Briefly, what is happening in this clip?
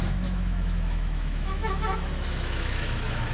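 A tractor's engine running with a steady low rumble.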